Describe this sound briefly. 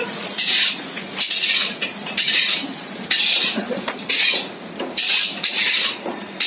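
Metal ladle scraping and clanking against a wok as noodles are stir-fried in hot oil, with sizzling.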